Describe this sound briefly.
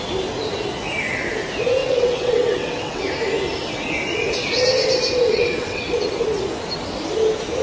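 Forest soundscape of wild birds calling.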